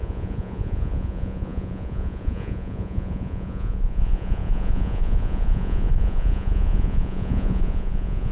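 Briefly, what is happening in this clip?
Steady low rumble of a Scania double-decker coach on the move, heard inside the passenger cabin.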